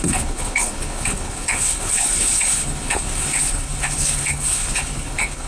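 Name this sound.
clock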